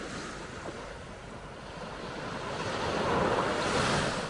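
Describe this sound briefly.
Calm Mediterranean sea waves breaking on a sandy beach.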